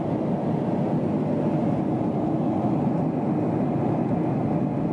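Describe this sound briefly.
Boeing 777-300ER cabin noise heard from a window seat during descent: a steady, even rush of airflow and engine noise.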